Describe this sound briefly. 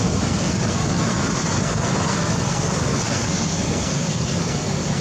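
Steady rushing noise of nearby road traffic.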